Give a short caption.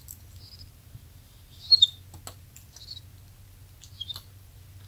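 Scattered sharp clicks and knocks of a plastic baby activity toy being handled by a baby capuchin monkey.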